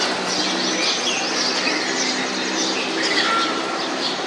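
Small birds chirping in a dense chorus, with many short high chirps throughout and a brief whistled note about three seconds in, over a steady low hum.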